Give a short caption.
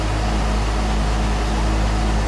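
Engine of an Oil&Steel aerial work platform running steadily with a low hum while the boom moves the basket.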